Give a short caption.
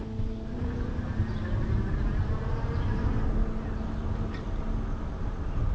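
Motor vehicle traffic over a heavy, steady low rumble.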